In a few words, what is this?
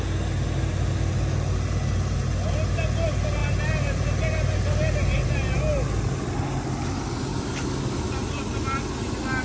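excavator engine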